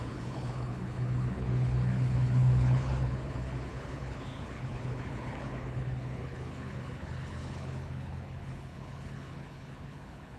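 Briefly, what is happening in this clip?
Steady rush of air from a hot air rework station's nozzle, blowing onto a BGA reballing stencil to melt the solder balls onto the HM65 chip.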